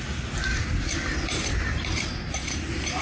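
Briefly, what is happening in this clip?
A curved hoof-paring blade shaving and scraping a calf's hoof in a run of short, clicking strokes as the trim is finished.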